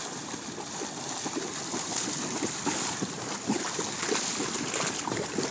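Dogs running through shallow seawater, their legs kicking up a quick, irregular run of splashes that grows louder as they come close.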